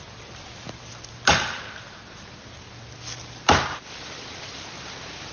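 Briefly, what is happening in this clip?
Axe chopping into the trunk of a small standing tree.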